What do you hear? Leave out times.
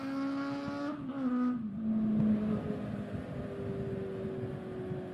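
Honda CB400SF inline-four with a Yoshimura slip-on exhaust pulling away hard from low revs and revving high through the gears. Its note climbs steeply and drops at each of several upshifts, with a harsher rasp at the top of the revs.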